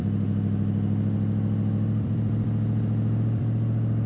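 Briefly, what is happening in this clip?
A four-wheel drive's engine running steadily under heavy load as the vehicle strains against a tow strap in sand.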